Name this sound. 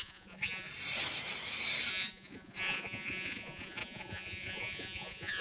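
monkey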